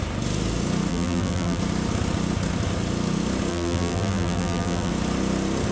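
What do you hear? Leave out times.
The small engine of a portable generator, fitted with a Thunderstorm generator device, runs steadily under an electrical load. Its running note holds even throughout.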